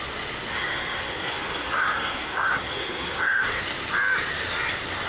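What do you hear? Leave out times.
Birds calling in the background.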